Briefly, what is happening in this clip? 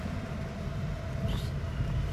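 Car interior noise: a steady low engine and road rumble heard from inside a car rolling slowly.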